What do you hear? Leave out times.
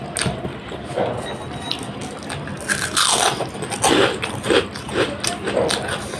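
Close-up eating sounds: a person chewing a mouthful of rice and chicken curry with wet smacking and lip clicks.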